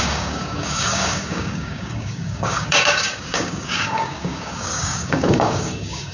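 Metal spoon stirring cooked rice in a large metal pot: soft rustling of the grains with a few sharp clinks and scrapes of the spoon against the pot, the loudest near the end.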